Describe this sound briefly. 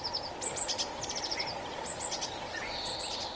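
Songbirds singing.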